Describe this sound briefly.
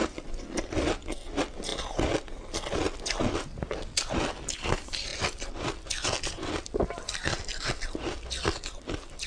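Purple frozen ice being bitten and chewed in big bites: a dense, continuous run of sharp crunches and cracks.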